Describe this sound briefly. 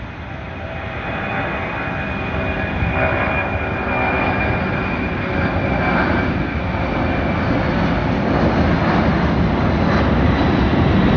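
A 1984 Boeing 767-200 freighter's twin jet engines at takeoff power as it climbs out past overhead.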